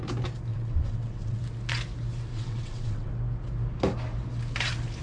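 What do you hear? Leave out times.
Ears of corn being snapped off the stalks by hand among rustling corn leaves: a few sharp cracks.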